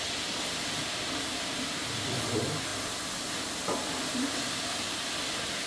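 Steady hissing from a pot of biriyani rice cooking on the stove while it is stirred with a wooden spoon, which gives a light knock against the aluminium pot about four seconds in.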